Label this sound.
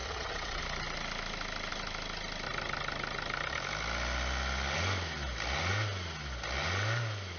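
car engine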